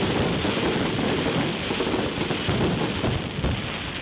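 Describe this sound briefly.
Fireworks display: a few separate shell bursts.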